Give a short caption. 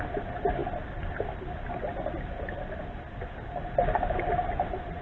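Muffled underwater river ambience heard by a submerged camera: steady rushing water noise with gurgles and irregular swells.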